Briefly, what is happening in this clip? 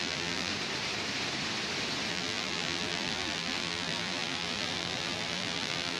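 Waterfall pouring down over rocks: a steady, even rush of falling water.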